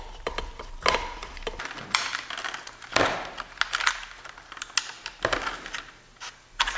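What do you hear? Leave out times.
Irregular small clicks, taps and scrapes from a screwdriver working the screw terminals of a PID temperature controller.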